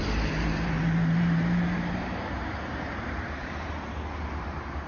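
A motor vehicle passing close by: engine hum and tyre noise swell to a peak about a second in, then fade into steady traffic noise.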